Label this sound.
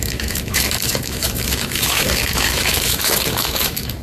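foil wrapper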